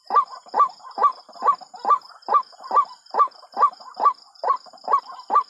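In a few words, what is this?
waterhen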